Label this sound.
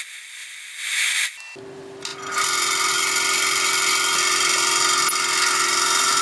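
drill press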